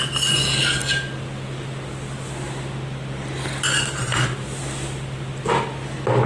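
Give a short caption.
A metal spoon clinking and scraping against a condensed milk tin and a plastic mixer jar while condensed milk is scooped in.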